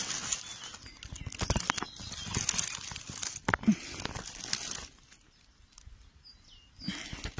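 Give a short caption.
Dry leaf litter rustling and crunching in short irregular bouts.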